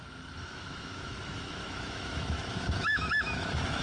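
Motorcycle engine and wind noise from a riding motorcycle, growing louder. A horn beeps twice in quick succession about two and a half seconds in. Near the end comes a loud, rough burst of thumping noise as the motorcycle goes down.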